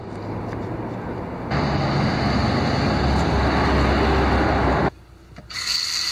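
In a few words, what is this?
traffic, shower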